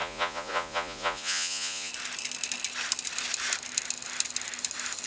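A Tefal OptiGrill XL contact grill, switched on and heating up, gives a few faint clicks, then a faint steady hum with light ticking.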